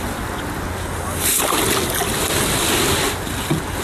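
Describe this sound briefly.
A hooked rainbow trout splashing at the surface close in while being played on a fly rod.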